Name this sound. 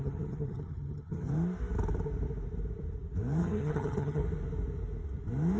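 car exhaust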